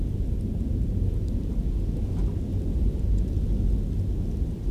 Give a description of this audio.
microphones in dried grass and the sound of roaring waters...